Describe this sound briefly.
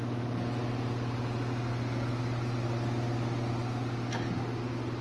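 Air movers (centrifugal carpet-drying blowers) running steadily to dry out a flooded floor.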